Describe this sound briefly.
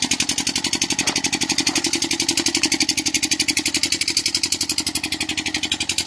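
A small engine running steadily at a fast, even beat throughout, with a few faint clicks on top.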